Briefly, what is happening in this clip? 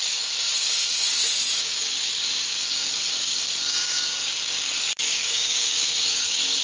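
Angle grinder running steadily against the rusted steel body panel behind a Ford Transit's rear wheel arch, grinding the rust back to bare metal.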